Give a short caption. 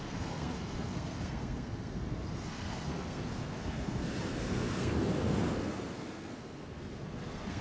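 Sea waves washing onto a shore, with wind buffeting the microphone.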